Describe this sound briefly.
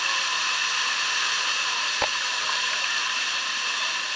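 Rushing river water in a narrow rock canyon, a steady hiss picked up at the water's surface.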